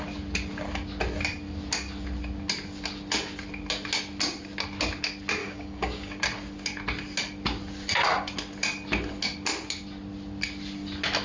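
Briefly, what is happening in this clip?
Wooden rolling pin rolling out a sheet of dough on a granite countertop.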